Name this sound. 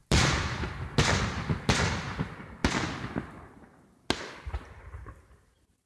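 fireworks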